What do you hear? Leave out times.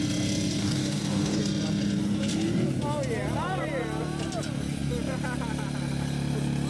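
Demolition-derby cars' engines and a side-by-side UTV's engine running and revving, the pitch rising and falling several times, with voices over them.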